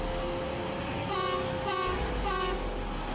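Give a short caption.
Diesel-powered 08-16 multiple tie tamper running as it shunts along the track, a steady drone.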